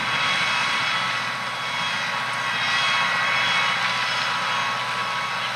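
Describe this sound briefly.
Case IH Maxxum 120 tractor engine running steadily under load while it pulls a five-furrow plough, with a constant hum and a few steady whining tones over it.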